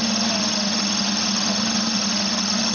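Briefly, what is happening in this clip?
Floating fish-feed pellet extruder and its drive motor running steadily under load: a constant low drone with a continuous high hiss, as puffed pellets stream out of the die.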